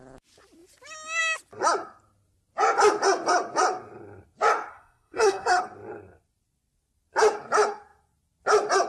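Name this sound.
cat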